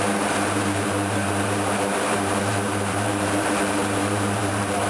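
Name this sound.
turboprop aircraft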